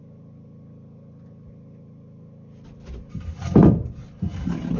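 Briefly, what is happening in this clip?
Scattered knocks, scrapes and clatter of objects being handled during hands-on building work.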